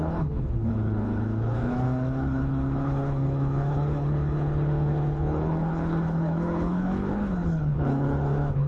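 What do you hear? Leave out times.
Citroën AX GTI rally car's engine heard from inside the cabin, driven hard.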